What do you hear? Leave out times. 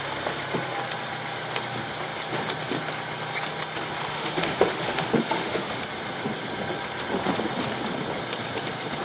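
A 1999 Honda CR-V's four-cylinder engine running as the car drives slowly over a rough dirt track. It carries a load of bamboo poles on the roof rack, and there are frequent knocks and rattles throughout.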